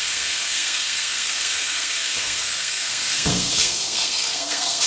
Soundscapes > Indoors
You can hear someone running a bath, that is, filling a bathtub with water. Microphones were placed in the hallway outside the bathroom to capture more ambient sound, and only one microphone was placed directly in the bathroom. This is the Single Track from the Mic that was outside the Bathroom in the floor, to generate more "Room-Tone". However there are the other single tracks and a Mixed-Version although available.